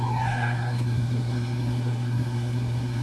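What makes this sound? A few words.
cat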